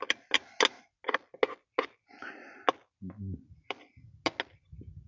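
A screwdriver tip scraping and picking packed sawdust and bar-oil crud out of a chainsaw's sprocket cover: a quick, irregular run of sharp clicks and scrapes.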